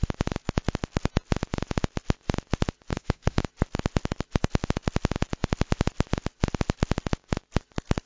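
Rapid, irregular crackling clicks, many a second, like static on an audio line.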